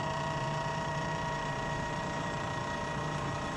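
CNC vertical mill's end mill cutting metal as it circles a bore at feed rate: a steady machining whine with several held tones. This is a first pass left deliberately undersize, with the machine being watched for vibration.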